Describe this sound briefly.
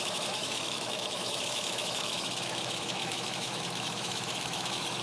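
Dragster engine running loud and steady through its burnout, the tyres smoking. The sound changes abruptly a few times where the clips are cut together.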